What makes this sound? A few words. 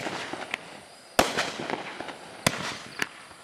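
fireworks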